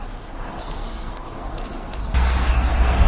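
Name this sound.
handling parts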